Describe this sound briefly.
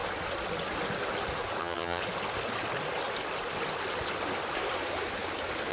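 A small rocky mountain stream running steadily, water splashing down a little cascade over boulders into a shallow pool.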